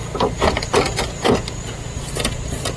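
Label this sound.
cordless drill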